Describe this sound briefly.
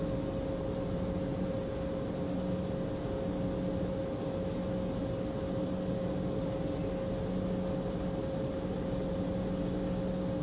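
Cabin noise of an Embraer E190 standing still on the ground at idle: a steady drone with a constant mid-pitched whine over a lower hum.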